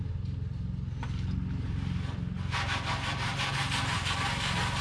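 A rag wet with turpentine scrubbed rapidly over bitumen underseal on a steel inner fender, starting about two and a half seconds in. A steady low hum runs underneath.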